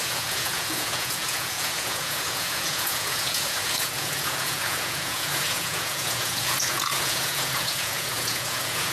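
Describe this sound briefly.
Beaten egg sizzling in a nonstick frying pan, a steady rain-like crackle with a few sharper pops.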